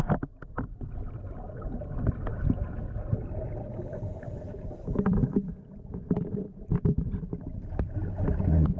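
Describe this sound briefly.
Underwater sound picked up by a GoPro camera in its waterproof housing.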